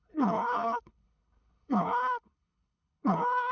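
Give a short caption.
Canada goose honking: a quick run of short clucks.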